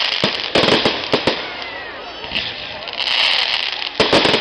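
Aerial fireworks bursting: a quick run of about five sharp bangs in the first second and a half and three more near the end, with a crackling hiss in between.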